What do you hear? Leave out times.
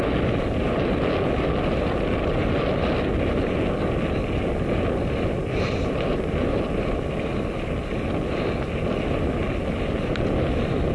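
Wind buffeting the microphone of a mountain bike's mounted camera while the tyres rumble over a dirt track at speed.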